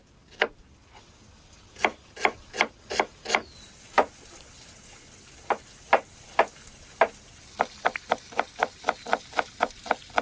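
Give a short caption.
Chef's knife chopping an onion on a wooden cutting board: sharp knocks of the blade striking the board, first in short groups.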